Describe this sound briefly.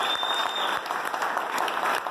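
A small audience applauding steadily.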